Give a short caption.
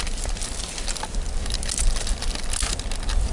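A small campfire of dry pine needles and twigs catching and burning, crackling over a steady low rumble.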